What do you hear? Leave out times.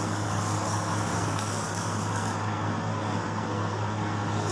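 Stick (arc) welding on a steel frame: the arc crackles and sizzles steadily, over a constant low electrical hum.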